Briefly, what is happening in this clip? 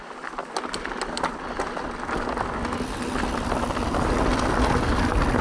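Riding noise from a mountain bike: wind buffeting the GoPro's microphone over the rumble and crunch of tyres rolling on a trail.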